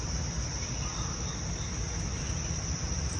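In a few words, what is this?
ratchet wrench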